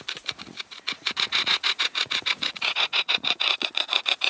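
Shack Hack spirit box, a modified radio sweeping nonstop through the stations, giving a fast, even chopping of static and snatches of radio, about eight a second.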